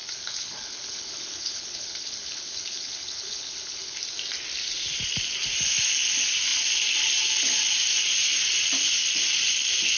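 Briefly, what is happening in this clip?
Butter sizzling as it melts and foams in a hot non-stick pan, stirred with a wooden spatula.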